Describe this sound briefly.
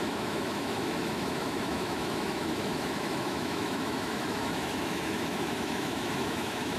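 Loud, steady rush of white water cascading over and between boulders.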